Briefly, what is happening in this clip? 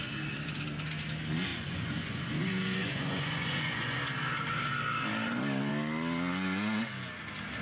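Classic enduro motorcycles running on an off-road course, their engine notes rising and falling with throttle and gear changes.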